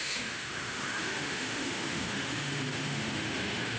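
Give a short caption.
100 A air plasma cutter on a CNC cutting table, hissing steadily.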